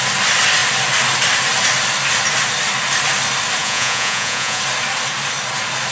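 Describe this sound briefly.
Numbered lottery balls rattling and tumbling inside five hand-turned wire ball cages spinning together, a dense, steady rattle.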